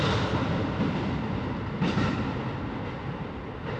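A train rumbling somewhere in the tunnel, its sound echoing around the concrete underground platform, with a few soft clanks about two seconds apart.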